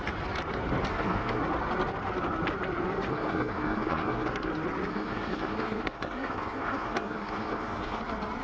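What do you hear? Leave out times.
Traxxas TRX4 RC crawler's electric motor and geartrain whining, the pitch rising and falling with the throttle as it crawls over rocks, with stones clicking and knocking under the tyres.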